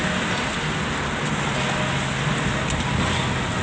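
Steady engine hum and tyre and road noise heard inside a moving car's cabin, driving in light drizzle.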